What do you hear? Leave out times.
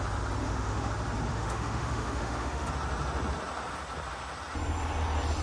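Semi truck's diesel engine running steadily under load, pulling a loaded trailer along the road.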